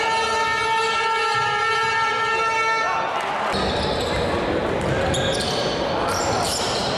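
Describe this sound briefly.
Live basketball game in a large arena hall.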